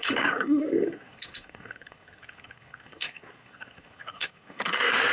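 Homemade Beyblade spinning tops battling on a plastic tub lid: a handful of sharp, separate clicks as the tops strike each other, with a longer hissing rush about four and a half seconds in.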